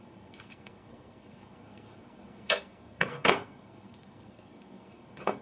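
Scissors snipping as a strip of Velcro is trimmed: a handful of sharp metallic clicks, three close together about three seconds in and two more a couple of seconds later.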